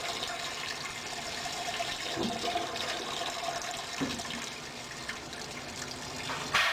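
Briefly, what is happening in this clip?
Commercial flush-valve toilet flushing: a loud, steady rush of water.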